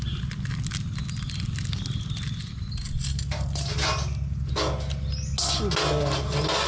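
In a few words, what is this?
cooking utensils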